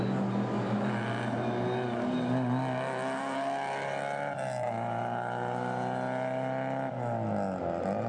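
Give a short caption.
Rally car engine revving hard through the gears, its pitch climbing, dropping at each gear change and climbing again.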